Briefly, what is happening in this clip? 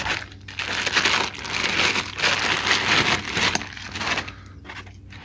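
Clear plastic bag crinkling and rustling as it is pulled off a rifle scope.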